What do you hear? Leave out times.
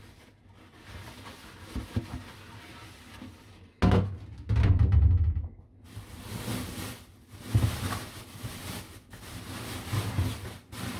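Kitchen handling sounds: a few sharp knocks and thuds, as of cupboard doors and a baking tray being got out.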